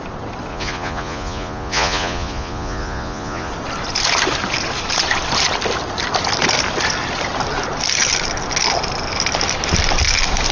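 Water splashing and sloshing from a topwater lure worked across the surface and a small bass thrashing on it as it is reeled in and swung aboard. The splashes come scattered at first and grow busier in the last few seconds.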